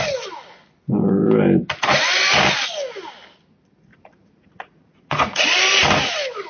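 Cordless drill/driver running in three short bursts of about a second each, driving small screws into a laptop's plastic underside. Its motor whine falls in pitch as each run stops.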